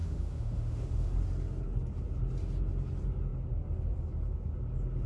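Steady low rumble inside the cabin of a moving Toyota RAV4: road and engine noise while driving.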